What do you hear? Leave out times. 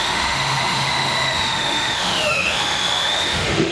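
Corded electric drill driving the hex input of a 5,000 lb Bulldog jack, lowering a snowmobile lift. The motor whine steps up and down in pitch several times.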